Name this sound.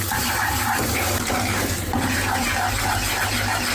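stirring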